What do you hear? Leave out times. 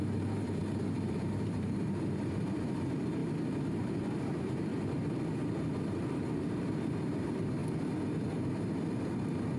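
Cabin sound of a turboprop airliner climbing after takeoff: the steady drone of the engines and propellers.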